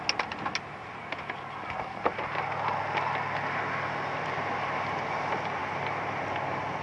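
Scattered raindrop ticks, then a steady rushing noise that comes up about two and a half seconds in and holds.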